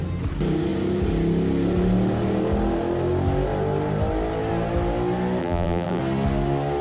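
Ducati Monster 1200's L-twin engine making a wide-open-throttle pull on a chassis dyno. About half a second in it opens up, then its pitch climbs steadily as the revs rise.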